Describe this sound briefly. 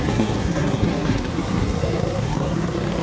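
Traffic noise from a fast uphill chase behind a diesel coach: engines running hard under load over steady wind and tyre noise, the engine note shifting up and down now and then.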